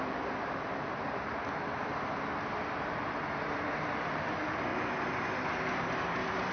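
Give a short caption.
REM electric light-metro train passing on an elevated guideway, its low steady hum heard under continuous city traffic noise.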